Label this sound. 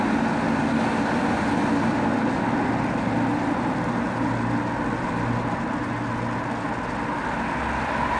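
traffic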